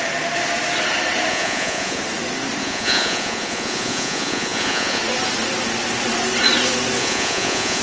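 NSW C32-class steam locomotive standing with steam hissing steadily, a short sharp sound coming about every three and a half seconds, over the chatter of a crowd.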